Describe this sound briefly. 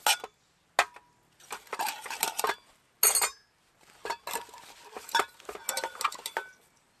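Metal and glass coffee gear being unpacked and set down on an aluminium slatted table: a collapsible brass coffee dripper, an enamel mug, a hand coffee mill and a glass jar of beans. It comes as clusters of clinking and rattling, some with a short metallic ring, separated by brief pauses.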